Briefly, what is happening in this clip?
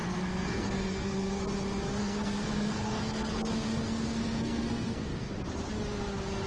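Rotax two-stroke kart engine heard onboard at race pace, its revs climbing slowly along each straight and falling away sharply when lifting for the corners, several times over.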